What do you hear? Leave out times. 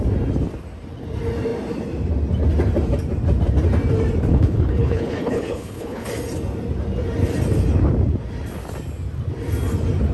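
Intermodal freight train of container well cars rolling past close by: continuous loud rumble of steel wheels on rail, with repeated sharp wheel clacks and a steady tone running under it.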